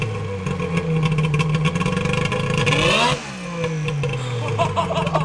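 Polaris Indy XLT 600 triple snowmobile's three-cylinder two-stroke engine, its top end freshly rebuilt, running with throttle blips. It revs up sharply about three seconds in, winds back down, and is revved again near the end.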